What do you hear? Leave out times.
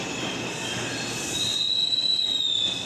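New York City subway train pulling into an underground station: a steady loud roar of wheels on rail with a held high tone.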